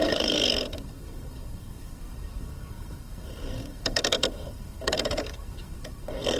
contact mic on plastic box
the city, the country & me: july 9, 2011
Workum, The Netherlands, 9 July 2011, 13:32